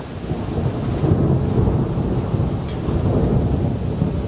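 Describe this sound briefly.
Thunder rumbling over steady rain.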